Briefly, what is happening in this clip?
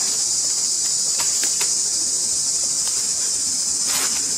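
Steady high-pitched chorus of insects, an even unbroken shrill hiss, with a few faint clicks.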